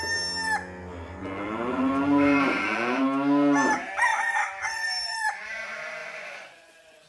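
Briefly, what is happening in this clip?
A series of drawn-out animal calls, some rising and falling in pitch.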